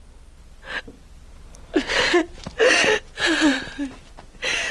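A person sobbing quietly: several short, breathy gasps with brief wavering voice sounds, starting about two seconds in.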